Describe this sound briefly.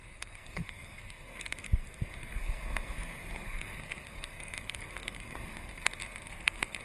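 Golf cart driving along a wet road: tyres hissing through water, with many short knocks and rattles over bumps.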